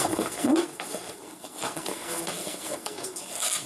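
Paper and cardboard rustling and crinkling as a small paper packet is handled and opened beside a cardboard box, with scattered light taps and a brief louder scuff just under a second in.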